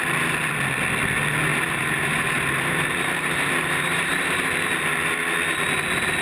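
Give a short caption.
Quadcopter's electric motors and propellers running in flight, a loud steady buzz picked up by the onboard camera, its pitch shifting a few times as the motors speed up and slow down.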